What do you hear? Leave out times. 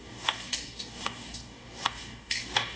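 Kitchen knife slicing a halved onion thinly on a wooden cutting board: about six sharp knocks of the blade meeting the board, irregularly spaced.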